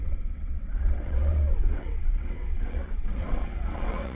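Can-Am Renegade 800's V-twin engine being ridden over snow, revving up and easing off twice over a strong low rumble.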